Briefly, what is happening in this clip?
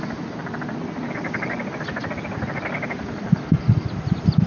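Frogs in the rice paddy calling in chorus: rapid pulsed trills that swell and fade in waves.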